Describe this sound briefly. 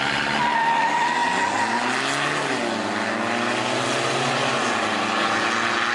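Two diesel SUVs, one a Mitsubishi Pajero Sport, launching hard off a drag strip start line.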